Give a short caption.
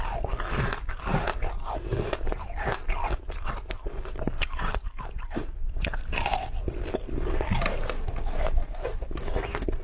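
Shaved ice topped with passion fruit pulp being bitten and chewed close to the microphone: loud, continuous, irregular crunching of ice.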